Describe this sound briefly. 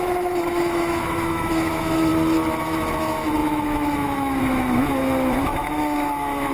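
600 cc racing motorcycle engine at full race pace, its revs climbing and falling as it accelerates and slows through the corners.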